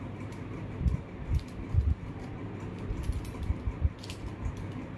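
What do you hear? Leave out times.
Plastic mirror cube being turned by hand: irregular quick clicks and clacks as its layers turn, with a few dull knocks, over a steady room hum.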